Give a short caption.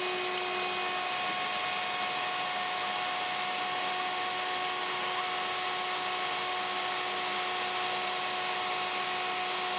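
CNC router's spindle motor running with a steady whine as its bit mills thin plywood, together with the hiss of a dust-extraction vacuum hose at the cutter.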